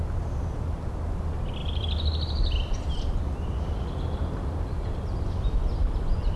Kirovskiy rayon, Yekaterinburg, Sverdlovsk Oblast, Russia - Russian City forest interesting bird - b/g skyline
We took a bus to a forest area recommended by our host in Yekaterinburg and i came across this rather lovely bird singing, the file has been slightly edited to remove wind bumps.